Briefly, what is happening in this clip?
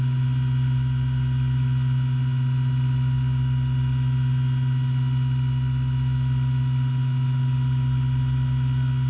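MD500 helicopter running on the ground with its rotor turning, heard from inside the cabin. A loud steady hum carries a fainter high whine from the turbine, with a low pulsing underneath; the pitch does not change.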